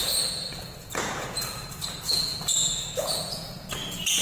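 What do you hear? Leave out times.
Court shoes squeaking and thudding on the polished floor of a badminton hall during footwork drills.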